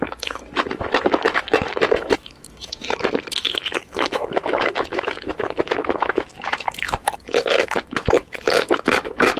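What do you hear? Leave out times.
Enoki mushrooms in spicy red sauce being chewed: a rapid run of crisp, wet crunches and mouth clicks.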